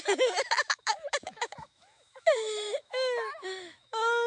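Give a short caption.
A person laughing hard.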